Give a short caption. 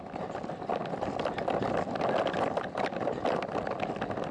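Ride noise picked up by a camera on a slowly moving bicycle.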